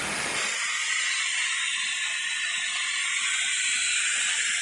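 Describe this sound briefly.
Pneumatic waste-oil extractor running on compressed air, a loud steady hiss as it draws used engine oil from the car through its suction hose into the clear chamber.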